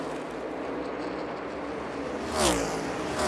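NASCAR Cup cars running on the track, heard as a steady engine and track noise under the broadcast, swelling about two and a half seconds in as cars go by.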